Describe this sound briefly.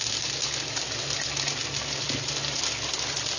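Turmeric-tinted rice grains being stir-fried in a wok with a wooden spatula: a light sizzle full of small scratchy ticks, with a couple of sharper taps and a steady low hum underneath.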